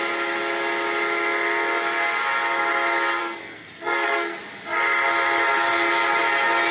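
Amtrak GE Genesis passenger locomotive's multi-chime air horn blowing the grade-crossing signal: a long blast ends, a short blast follows, then the final long blast begins and holds.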